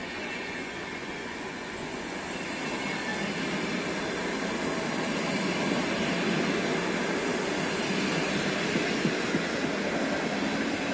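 Passenger train coaches rolling past close by: a steady rumble and hiss of wheels on rails that grows louder partway through, with a couple of sharp clicks near the end.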